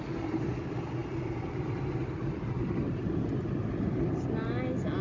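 Steady drone of road and engine noise heard inside a moving car's cabin. A voice briefly speaks near the end.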